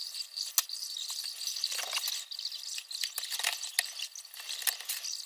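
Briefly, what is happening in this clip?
Thin laser-cut balsa and plywood model-kit parts clicking and scraping as they are handled and sorted on a wooden bench, with a sheet of paper plans rustling.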